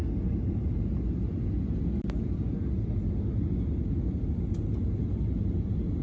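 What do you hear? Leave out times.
Airliner cabin noise: the steady, loud rumble of the jet engines and airflow heard from inside the passenger cabin in flight.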